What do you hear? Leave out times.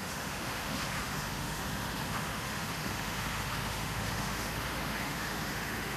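Swallows twittering in flight: short, scattered high chirps throughout, over a steady low rumble of distant traffic.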